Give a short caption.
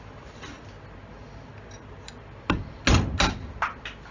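Hammer blows on metal at a bench vise, driving at the pins of a failed resin knife handle.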